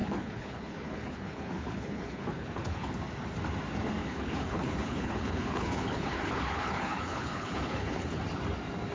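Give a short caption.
Keikyu commuter train running, heard from inside the passenger car: a steady rumble of wheels on rail with some clickety-clack.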